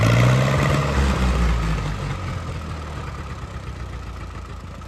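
1942 Silver King Model 41 tractor engine running, its pitch rising briefly near the start, then dropping away and growing much quieter after about two seconds.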